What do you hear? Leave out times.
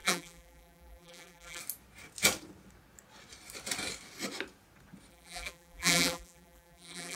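Carving gouge slicing shavings from tulip tree wood by hand.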